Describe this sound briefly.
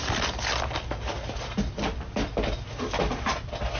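Plastic Blu-ray and DVD cases being handled and packed into a box: scattered clicks and knocks of cases against each other.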